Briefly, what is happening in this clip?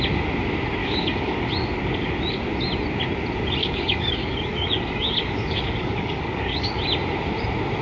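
Birds chirping, many short quick calls scattered over a steady outdoor hiss.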